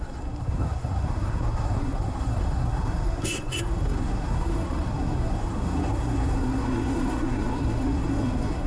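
Motorcycle engine running steadily under way, with a low rumble. About three and a half seconds in there is a quick double toot of a horn.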